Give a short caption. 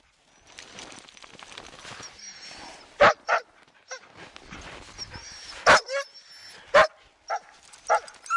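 Sled husky giving repeated sharp, high shrieks and barks, impatient to run again while the team is held stopped.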